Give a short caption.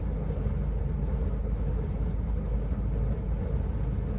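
Steady engine and road drone heard from inside a moving vehicle's cab while cruising, mostly low in pitch and even throughout, with no revving or gear changes.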